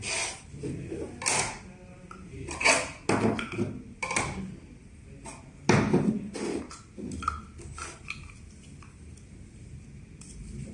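Plastic parts of a true-union ball valve being handled and fitted together by hand: irregular knocks, clicks and scrapes of hard plastic on plastic, sparser in the last few seconds.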